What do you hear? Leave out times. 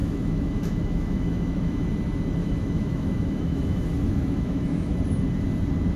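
Steady low rumble inside a CAF Urbos 100 light rail tram, with a faint steady high tone above it.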